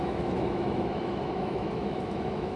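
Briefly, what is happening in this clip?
Alstom Metropolis C751C metro train heard from inside the car as it runs through a tunnel: a steady rumble of wheels on rail with a few faint steady tones over it.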